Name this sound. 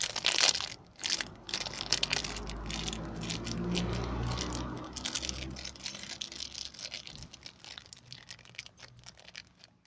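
plastic packaging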